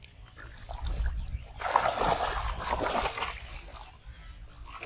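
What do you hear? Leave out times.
Hands splashing and sloshing through shallow muddy paddy water.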